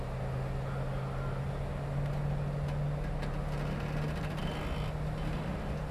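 A motor vehicle's engine idling, a steady low hum whose pitch rises slightly partway through and then holds.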